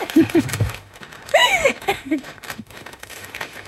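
Plastic snack packets crinkling and crackling in hands, with a woman's laughter early on and a high squeal of a laugh about one and a half seconds in.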